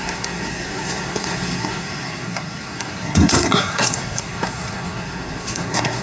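A metal side locker door on a horsebox lorry being opened, with a sharp clatter of several quick knocks about halfway through.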